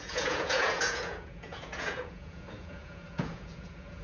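Dishes and cooking utensils clattering on a kitchen counter, loudest about a second in, followed by a single sharp knock near the end.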